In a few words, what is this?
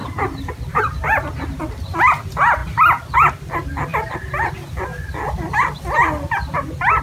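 puppy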